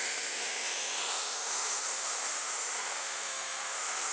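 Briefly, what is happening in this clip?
JetCat PHT2 shaft turbine of a radio-controlled scale Alouette II helicopter running in flight: a steady jet whine with a thin high tone over a rushing noise.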